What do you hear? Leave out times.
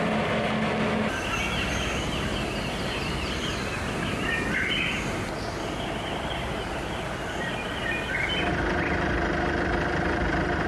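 A 4x4 SUV driving on a rough dirt road, its engine running with tyre noise on the gravel and dirt; the sound changes abruptly several times.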